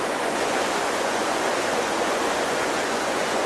Sounds of the artificial waterfall located at 100 UN Plaza.